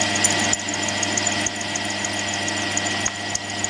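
Drilling machine running steadily, a constant hum with a thin high whine over it, its drill just broken through into a cross hole in a cast iron valve chest.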